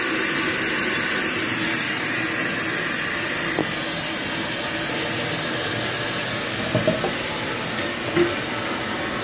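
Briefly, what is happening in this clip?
Fill valve of a 1973 Gerber Mt. Vernon toilet hissing steadily as water refills the tank.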